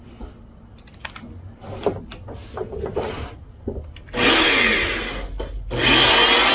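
Corded electric drill driving screws into a wooden boat seat: faint clicks and taps of handling at first, then the drill runs briefly about four seconds in, stops for a moment, and starts again, running steadily to the end.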